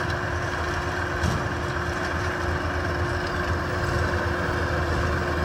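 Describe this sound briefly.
Yanmar YT490A tractor's diesel engine running steadily under load while its PTO-driven Maschio rotary tiller churns the soil, growing gradually louder as the tractor comes closer.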